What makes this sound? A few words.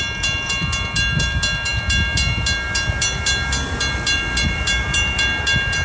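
crossing bell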